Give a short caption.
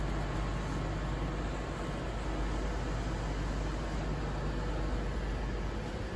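Avanti West Coast Class 390 Pendolino electric train pulling out past the platform. A steady low rumble and hum.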